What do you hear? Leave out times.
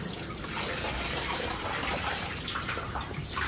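Water from a wall tap pouring into a plastic basin, with small splashes as a baby monkey paddles in a tub of water.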